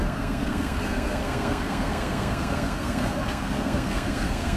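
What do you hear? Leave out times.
John Deere 9400 combine running under load while harvesting corn: a steady drone of the diesel engine and threshing machinery.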